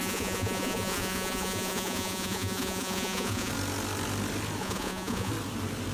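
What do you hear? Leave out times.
Engines of several small kart-size winged dirt-track racing cars running laps.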